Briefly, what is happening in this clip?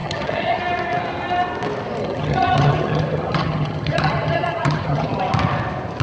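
A basketball bouncing on a hardwood gym floor during play.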